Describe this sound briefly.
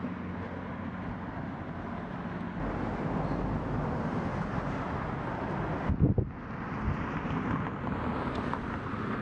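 Outdoor ambience picked up by the camera microphone: a steady noisy wash of wind on the microphone and traffic, with a few low wind thumps.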